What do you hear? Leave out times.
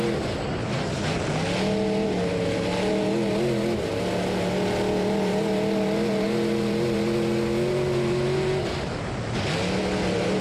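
Dirt-track hotmod race car's engine heard from inside the cockpit at racing speed. It holds a steady high note.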